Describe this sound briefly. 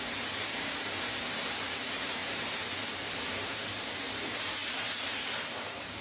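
Cyclone Fani's storm-force wind and driving rain, a loud, continuous rush that surges and eases in gusts, with the wind buffeting the microphone.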